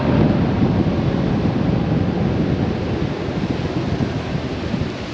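Wind buffeting the microphone and water rushing in the wake of a boat running at speed on twin Suzuki outboards: a dense, mostly low-pitched noise that hides the engine note.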